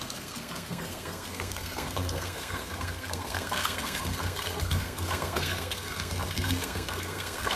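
Bath tap running, its stream of water pouring steadily into a partly filled bathtub.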